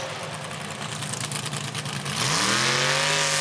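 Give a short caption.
An engine running, revved up and down several times between stretches of steady running.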